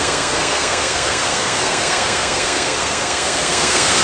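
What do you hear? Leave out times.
Steady rushing of water from a tiered mountain waterfall.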